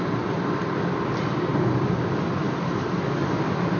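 Steady low rumble of a car heard from inside its cabin while driving, road and engine noise.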